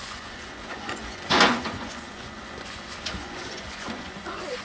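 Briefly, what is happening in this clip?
Children's voices, mostly faint shouts and calls.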